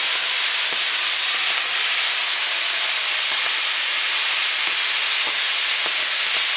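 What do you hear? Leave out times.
Maltese firework wheel (ġigġifogu) burning and spinning, its fountain drivers giving a loud, continuous hiss of spraying sparks.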